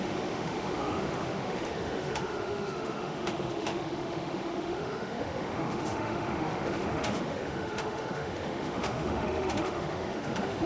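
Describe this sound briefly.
Cabin noise of a New Flyer XD60 articulated bus under way.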